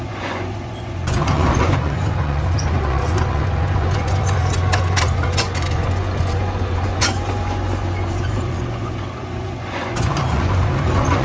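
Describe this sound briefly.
Diesel engine of a small bulldozer working.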